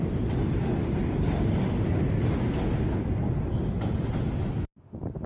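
New York City Subway train running through the station on the elevated line: a steady loud rumble with repeated clicks of wheels over rail joints. It cuts off abruptly about four and a half seconds in.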